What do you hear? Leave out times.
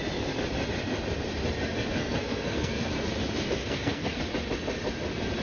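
Freight train cars rolling past close by, a steady rumble of steel wheels on rail with a continual clickety-clack over the rail joints.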